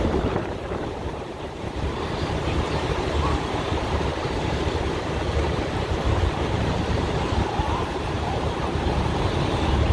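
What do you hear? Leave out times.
Semi-truck cab fire burning with a steady rushing, rumbling noise, with wind buffeting the microphone.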